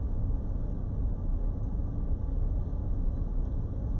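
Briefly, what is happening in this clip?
Steady low rumble and hiss of room noise in a large auditorium, with no distinct events.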